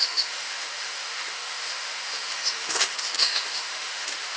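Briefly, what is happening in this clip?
Two-day-old pheasant chicks peeping, short high cheeps scattered throughout, with sharp taps here and there from the chicks on the newspaper floor, over a steady hiss.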